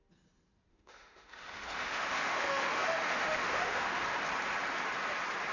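After about a second of near silence following the last note, a large concert-hall audience breaks into applause. It swells within a second to full, steady clapping that continues.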